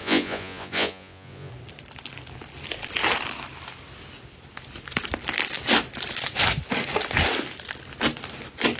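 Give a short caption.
Glossy slime being squished, pressed and stretched by hand, giving off irregular sticky crackles, pops and squelches in clusters.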